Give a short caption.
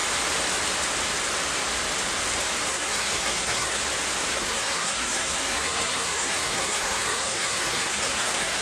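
Steady, even rain falling.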